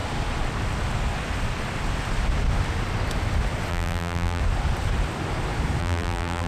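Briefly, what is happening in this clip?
Steady rushing hiss of pond spray fountains splashing.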